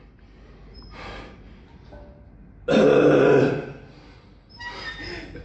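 A man's heavy, forceful breathing between deadlift reps: one loud exhale with a sudden start about three seconds in, and a shorter breath near the end.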